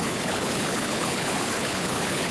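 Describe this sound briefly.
Steady, loud rush of wind over the microphone with engine noise beneath, from a BMW R1150GS Adventure motorcycle at road speed.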